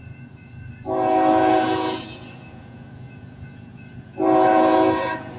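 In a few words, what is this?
train horn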